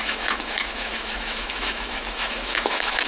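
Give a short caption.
Paper and glossy sheets crackling and clicking under a cat's paws as it steps and treads on them, in uneven bursts of sharp ticks with short pauses between.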